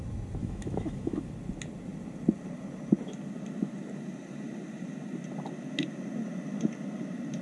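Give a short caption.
Underwater noise picked up by a diver's camera in its housing: a steady low rush of water with many scattered sharp clicks and knocks.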